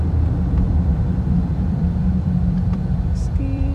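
Low road and engine rumble inside a car's cabin while the car drives slowly; the rumble eases off slightly near the end.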